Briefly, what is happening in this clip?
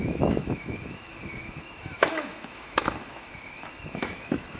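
Tennis rally.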